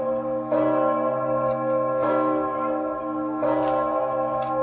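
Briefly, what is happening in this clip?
The great church bell Augustin, the third-largest bell in the Czech Republic, swinging and tolling.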